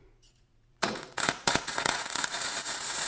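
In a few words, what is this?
MIG welder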